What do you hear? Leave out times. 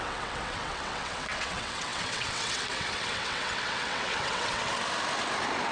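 Road vehicles passing one after another.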